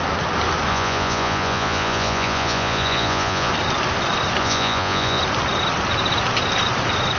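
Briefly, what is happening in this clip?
Steady heavy rain falling on trees, grass and standing floodwater.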